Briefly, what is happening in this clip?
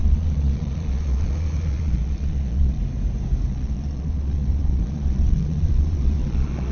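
Pickup truck driving, heard from inside the cab: a steady engine hum under road and tyre noise.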